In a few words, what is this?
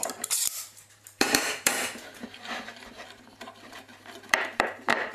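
table saw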